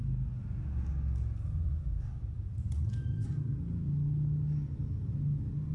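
A loud, low rumble with a steady hum that shifts in pitch now and then. There is a brief faint high squeak about two and a half seconds in.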